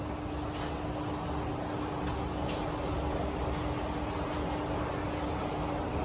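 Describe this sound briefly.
Kawasaki–CRRC Qingdao Sifang CT251 metro train running between stations, heard inside the passenger car: a steady rumble of wheels on rail with a steady hum held throughout and a few faint ticks.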